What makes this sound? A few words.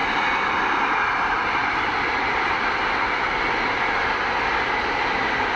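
passenger train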